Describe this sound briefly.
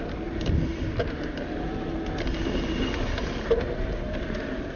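Bicycle rolling over a sandy dirt trail: steady tyre and wind noise with scattered clicks and knocks from the bike rattling over bumps.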